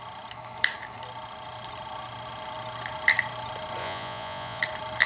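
A few light, sharp clicks as CR123 batteries are handled and fitted into a polymer tactical flashlight-laser unit, over a steady hum.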